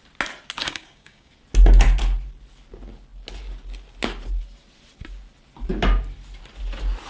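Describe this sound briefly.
Cardboard microphone box being unpacked by hand: the printed sleeve slid off and the lid lifted, with rustling and scraping of card and paper and several sharp knocks.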